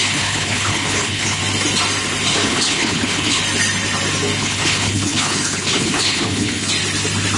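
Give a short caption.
Automated assembly machine running.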